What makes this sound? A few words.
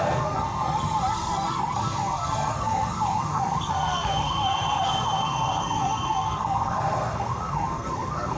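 siren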